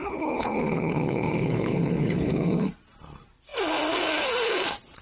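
Angry domestic cat growling, a long low rough growl of about three seconds, then after a short pause a wavering yowl. These are a cat's warning sounds: it is angry and wants to be left alone.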